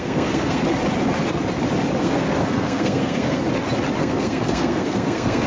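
A violent storm: a loud, dense, steady rumble with many small impacts running through it.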